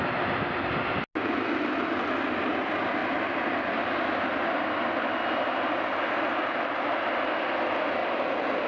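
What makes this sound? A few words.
jet engine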